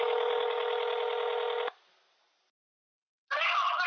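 Telephone ringback tone heard down the line: one steady ring lasting about two seconds, then a pause, as the call waits to be answered. A voice comes on the line near the end.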